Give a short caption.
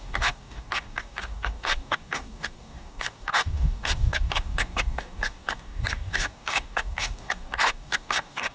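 Metal knife blade mixing a thick curd-and-cornflour spice paste on a ceramic plate.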